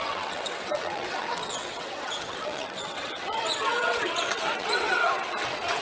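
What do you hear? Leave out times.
Basketball dribbled on a hardwood court during live play, the bounces heard as scattered sharp knocks, amid indistinct voices and short gliding sneaker squeaks echoing in the arena.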